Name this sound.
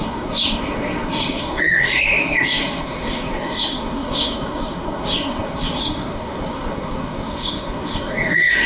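bird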